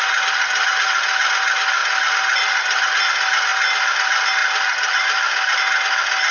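ESU LokSound 5 Micro sound decoder in an N-scale U25B diesel model playing its diesel engine sound through the tiny onboard speaker, a steady, fast, rattly chug as the locomotive rolls slowly along the track.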